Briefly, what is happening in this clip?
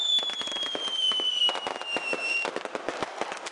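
Fireworks going off in a dense run of sharp bangs and crackles.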